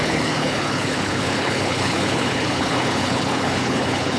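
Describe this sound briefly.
Motor scooter engine running steadily as it is ridden along a road.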